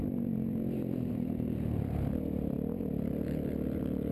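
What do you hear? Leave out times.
Motocross dirt bike engine racing around the track, its pitch climbing and dropping again and again as the throttle is opened and chopped through shifts and turns.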